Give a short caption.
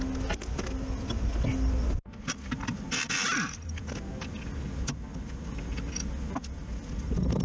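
Metal clinks and knocks from tools and parts being handled at a car's front wheel hub while the driveshaft is freed from it.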